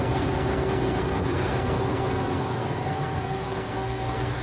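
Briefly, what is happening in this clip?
A sharp knock.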